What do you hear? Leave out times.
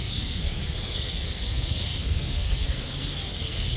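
Steady summer-night insect chorus with crickets among them, a high continuous trilling.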